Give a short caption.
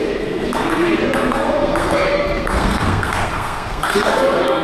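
Table tennis balls clicking irregularly on bats and tables throughout, over people talking.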